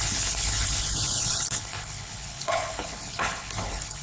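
Chopped onions and cumin seeds sizzling in hot oil in a non-stick frying pan, the sizzle fading a little before halfway. In the second half a spatula clicks against the pan three times as the onions are stirred.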